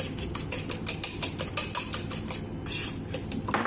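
Pancake batter being beaten in a bowl with a utensil: quick clinking strokes against the bowl, about six a second.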